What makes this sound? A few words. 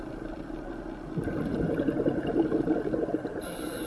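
scuba regulator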